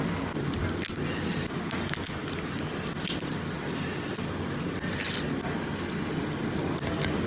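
Close-up eating sounds: biting and chewing a curried prawn, with sharp crunchy clicks in the first half. Wet squishing follows as rice and prawn curry are mixed by hand.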